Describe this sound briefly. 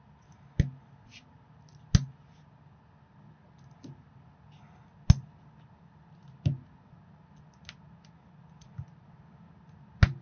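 Small plastic LEGO-compatible building bricks being snapped together and handled.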